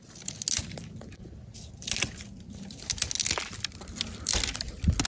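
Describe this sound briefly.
Dry dead twigs and brush snapping and crackling as they are broken by hand.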